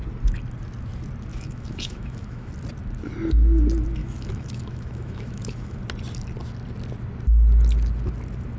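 Close-up eating sounds: chewing with small wet, sticky clicks and drips of syrup-soaked food. Two deep, low drum beats land about four seconds apart, each fading slowly.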